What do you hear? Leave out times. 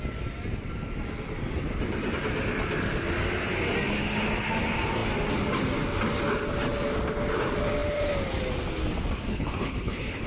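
Large intercity bus's diesel engine running loudly as it passes.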